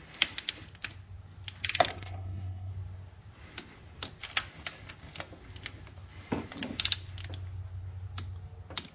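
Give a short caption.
Torque wrench ratcheting in short runs of quick clicks as the oil filter housing bolts are torqued to 22 newton meters. A faint low hum comes and goes underneath.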